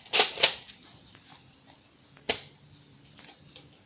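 Nerf foam-dart blaster clacking: two sharp clacks close together about half a second in, and a third about two and a half seconds in.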